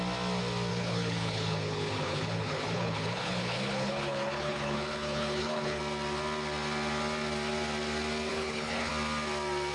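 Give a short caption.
Pro Stock 4x4 pulling truck's engine run hard through a pull.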